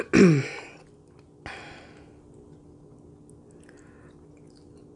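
Eating and mouth sounds over a seafood boil. A click, then a short voiced sound falling in pitch, then a brief wet mouth noise about one and a half seconds in. Near the end, faint light clicks as a mussel shell is pried open by hand.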